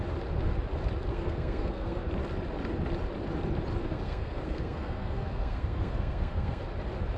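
Steady wind rush on a handlebar-mounted GoPro HERO7's microphone as a bicycle is ridden along at speed, mixed with the rumble of tyres rolling on asphalt; a constant low-heavy noise.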